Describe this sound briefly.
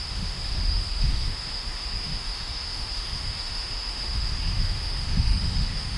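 Steady high-pitched chorus of crickets in a field, over a low wind rumble that comes and goes in gusts.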